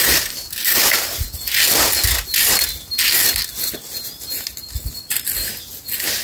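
Garden rake scraping through dry fallen leaves, a rhythm of rustling swishes about twice a second that stops a little past halfway, leaving fainter rustles.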